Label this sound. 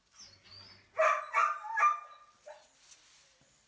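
dog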